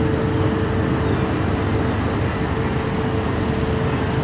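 Insects trilling steadily in several high, unbroken tones, over a low background rumble and a faint steady hum.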